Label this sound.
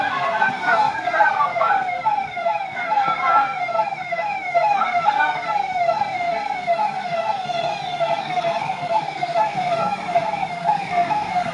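siren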